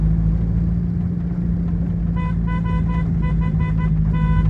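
Car engine and road noise inside the moving car, a steady low drone. About halfway in, a rapid run of short, even beeps starts and keeps going.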